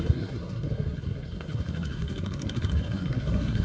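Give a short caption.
Single-cylinder diesel engine of a Kubota-type two-wheel walking tractor chugging under load as it hauls a loaded rice trailer through mud, growing louder as it comes closer.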